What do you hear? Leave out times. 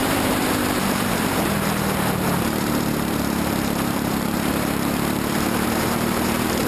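Briggs & Stratton LO206 single-cylinder four-stroke kart engine running at racing speed.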